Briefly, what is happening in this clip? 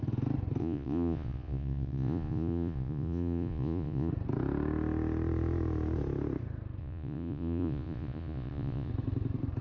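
Trailmaster MB200 mini bike's modified Predator 212cc Hemi single-cylinder four-stroke engine revving up and easing off over and over while riding a rough dirt trail, with pitch climbing on each throttle burst. Rattling and clatter from the bike over rocks and ruts run underneath.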